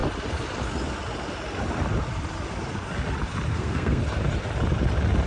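Uneven low rumble of wind buffeting the microphone, with a fainter hiss above it.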